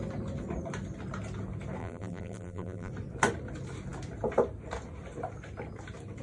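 Two Cane Corso dogs eating from stainless steel bowls: wet chewing and lapping with scattered small clicks, and a few sharper clicks about three and a half and four and a half seconds in.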